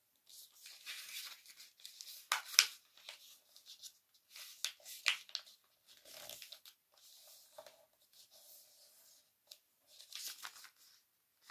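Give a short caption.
A sheet of paper being folded and creased by hand: irregular rustles and crinkles of paper, with short pauses between them.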